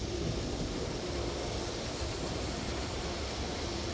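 Steady rushing noise with a faint hum underneath, like room air-conditioning or fan noise, holding an even level throughout.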